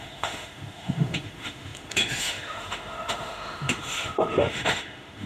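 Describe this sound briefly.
Metal spatula scraping and tapping against an iron tawa as a cooked paratha is folded over.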